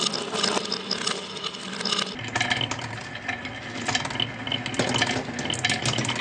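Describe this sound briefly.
Marbles rolling round a plywood spiral track: a continuous rolling rumble with dense clicking as they knock against the wooden rails and each other.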